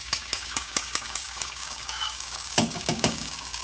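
Beaten eggs sizzling as they are poured into a hot frying pan, with quick clicks and scrapes of a fork against a stainless steel mixing bowl as it is scraped out.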